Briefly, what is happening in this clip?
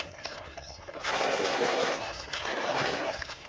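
A hand swishing and scrubbing a plastic toy robot in a tub of soapy water, splashing in three surges.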